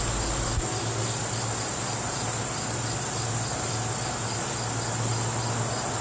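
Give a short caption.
Steady, high-pitched chorus of summer insects droning without a break, with a faint low hum underneath.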